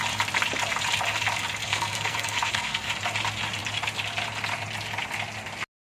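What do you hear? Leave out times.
Whole fish deep-frying in hot oil in a steel wok.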